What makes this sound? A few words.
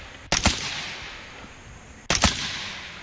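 rifle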